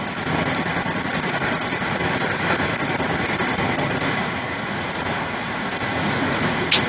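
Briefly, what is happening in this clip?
Rapid, even clicking from the swing-analysis computer's controls as the swing video is stepped forward frame by frame.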